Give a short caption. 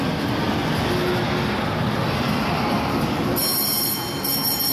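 Miniature kiddie train running around its floor-laid rail track, with a steady rumble of wheels on the rails.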